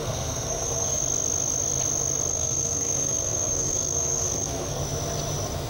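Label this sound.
insects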